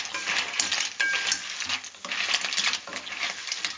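Wooden spatula stirring Manila clams, basil and chili in a stainless steel skillet: uneven scraping with clams clicking against the pan, over a light sizzle from the hot pan, with a short high squeak about a second in.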